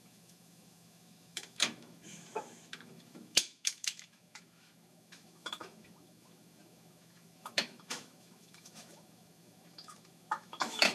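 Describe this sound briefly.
About a dozen sharp pops at irregular intervals from small acetylene–chlorine explosions as the two gases' bubbles meet and ignite in a tall water-filled glass cylinder.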